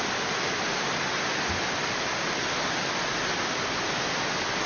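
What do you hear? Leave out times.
Flowing river water.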